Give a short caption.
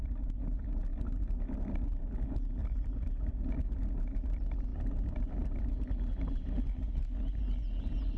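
Steady low rumble of wind buffeting a handlebar-mounted camera's microphone while riding along a paved road, with road noise under it.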